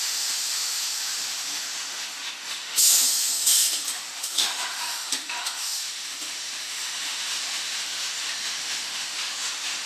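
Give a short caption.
Automatic LPG cylinder filling line at work: fast clicking and rattling from the filling heads and conveyor, broken by sharp hisses.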